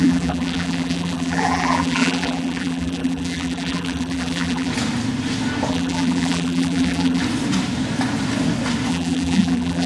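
Steady low rumbling hum of room noise in a church, with a sharp knock about two seconds in and a few faint shuffles.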